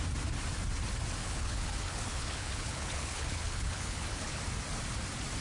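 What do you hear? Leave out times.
Steady rain falling, with low rumbles of thunder rolling in several times.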